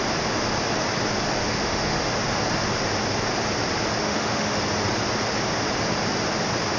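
Steady, even hiss of the recording's background noise, with a faint low hum underneath.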